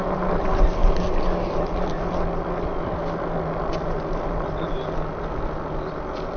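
Rumbling wind and riding noise from an e-bike moving along, with a faint steady hum underneath.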